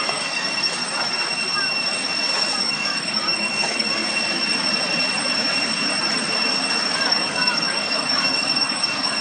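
Steady, high-pitched insect drone that holds one unbroken pitch over a dense background hiss, with faint short squeaks scattered through it.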